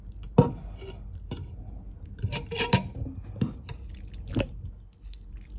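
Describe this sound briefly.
Fork and spoon clinking against a ceramic bowl of noodle soup: a string of sharp clinks.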